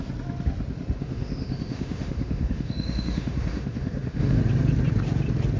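A small engine running steadily, which gets louder and deeper about two-thirds of the way through, with a few short, high chirps over it.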